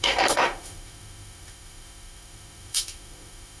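Short rustle of paper and plastic backing as small foam adhesive dots (dimensionals) are handled and peeled, followed by two sharp clicks near the end.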